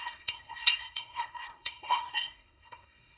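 A stainless-steel saucepan clinking against a wire-mesh strainer as ginger syrup is poured through it. There are about ten light metallic knocks, irregularly spaced, each leaving a short ringing tone.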